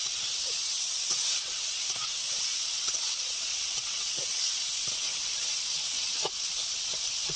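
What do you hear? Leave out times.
Green peas and boiled potatoes sizzling in hot oil in a kadai while being stirred, with small ticks and scrapes from the spatula.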